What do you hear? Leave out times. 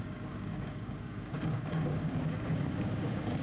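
Mini excavator's diesel engine working under load while its bucket digs into the road verge, with repeated crunching and scraping of soil and stones.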